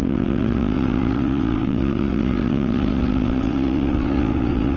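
Motorcycle engine running steadily at low road speed, heard from the rider's seat, with a brief dip and recovery in pitch about two seconds in.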